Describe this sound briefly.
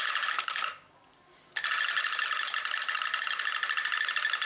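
Battery-powered drumming toy figures beating their small plastic drums in a fast, steady mechanical clatter.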